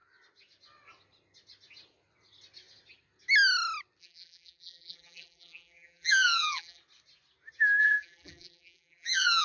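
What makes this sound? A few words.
parakeet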